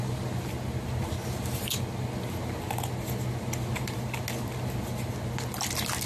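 A bottle of guitar cleaning cream being handled and shaken: scattered small clicks and taps, coming thicker near the end, over a steady low room hum.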